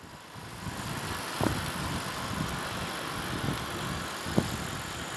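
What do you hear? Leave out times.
Bicycle riding, heard from a camera mounted on the bike.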